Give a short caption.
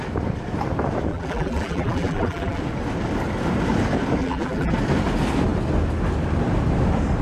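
Tatra T3-type tram running along its track.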